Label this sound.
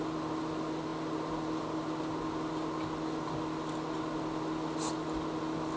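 machine hum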